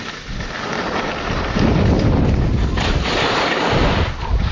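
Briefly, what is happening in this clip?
Wind buffeting the microphone while skiing down a groomed piste.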